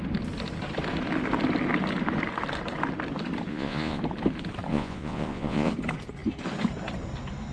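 Mobility scooter riding over gravel and then a concrete footpath: a steady rolling rumble, with a string of knocks and rattles from bumps about halfway through.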